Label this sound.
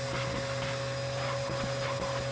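vacuum cleaner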